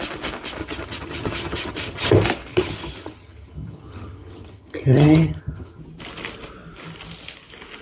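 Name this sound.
plastic wrap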